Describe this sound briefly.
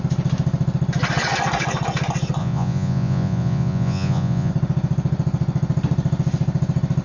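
Small air-cooled engine of an old garden tractor running steadily at idle just after a cold start.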